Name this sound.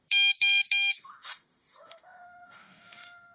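buzzer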